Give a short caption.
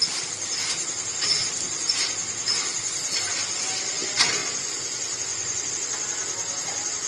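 Paratha frying in oil on a hot tawa: a steady high-pitched sizzle with scattered sharp pops and spatula taps.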